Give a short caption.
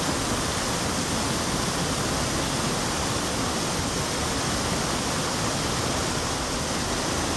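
Waterfall and cascading stream water rushing steadily at a constant level.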